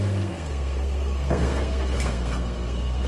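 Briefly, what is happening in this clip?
John Deere 544K wheel loader's diesel engine revving up and down as its grapple tears into the box body of an old box truck, with bursts of crunching and tearing of the box's panels.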